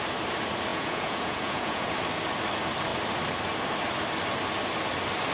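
Steady, loud running noise of heavy machinery, even throughout, with a faint steady whine.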